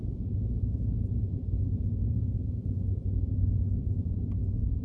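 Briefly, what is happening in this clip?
Steady low rumble inside the cabin of a jet airliner taxiing towards the runway: the engines running at low taxi power and the wheels rolling over the taxiway.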